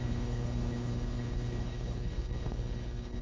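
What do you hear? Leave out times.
Low steady electrical hum over faint hiss.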